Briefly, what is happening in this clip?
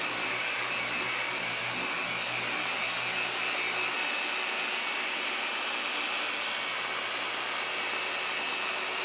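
Handheld car polisher running steadily with a steady whine, its microfiber cutting pad working compound into car paint during paint correction.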